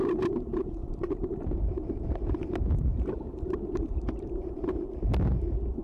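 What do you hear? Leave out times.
Underwater sound picked up by a submerged camera.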